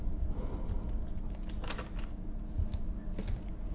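Light, irregular clicks and rustles of paper craft pieces being handled, as a small paper embellishment is mounted onto a paper nail file box with a foam adhesive dot.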